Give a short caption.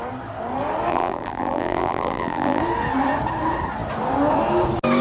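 LS V8 engines doing burnouts and donuts, with tyres spinning against the pavement.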